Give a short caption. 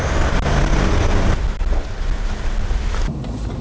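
Off-road 4x4's engine running steadily as it drives over a wet track.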